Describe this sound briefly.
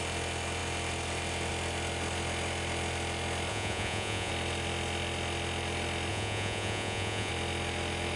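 Bostitch 6-gallon air compressor running steadily, its motor and pump filling the tank under load and drawing about 10.4 amps.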